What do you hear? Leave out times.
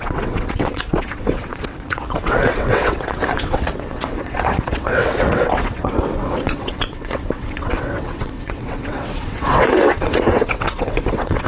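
Close-miked eating of steamed chicken: irregular wet chewing and lip-smacking clicks, with louder spells of mouth noise now and then.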